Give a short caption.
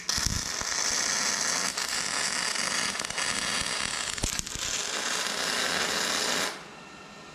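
Arc welding on steel.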